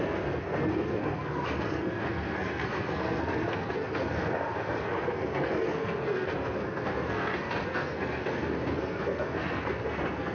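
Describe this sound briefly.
Freight train's covered hopper cars and tank cars rolling past close by, steel wheels running steadily over the rails with a scatter of small clicks.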